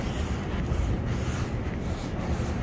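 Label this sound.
street traffic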